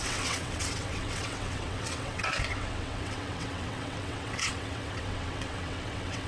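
3D-printed plastic parts being handled: light rustling, then a sharp plastic click about two seconds in and a second, softer click about two seconds later, over a steady low hum.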